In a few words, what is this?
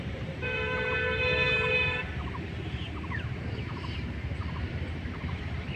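vehicle horn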